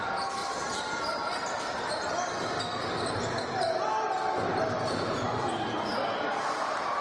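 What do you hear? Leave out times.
Basketball game in a gymnasium: a steady murmur of crowd chatter with a basketball bouncing on the wooden court, echoing in the large hall.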